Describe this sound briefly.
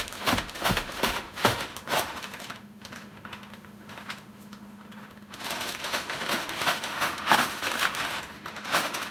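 Plastic zip-top bag crinkling as chicken pieces are mixed inside it with an almond- and tapioca-flour coating.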